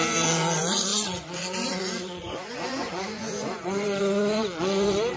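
Several radio-controlled 4WD racing trucks' motors whining, each rising and falling in pitch over and over as they accelerate and back off around the track, overlapping one another over a steady hiss.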